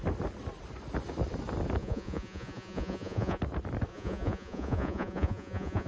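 Strong wind buffeting the microphone in irregular gusts, over rough surf washing and breaking against rocks.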